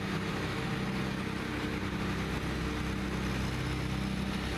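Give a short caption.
Trailer-mounted leaf vacuum loader behind a dump truck, running steadily: a constant engine drone over an even hiss.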